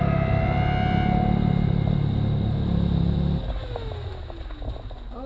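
Motorcycle engine running as the bike rolls in, then shut off about three and a half seconds in, its note falling away as it winds down.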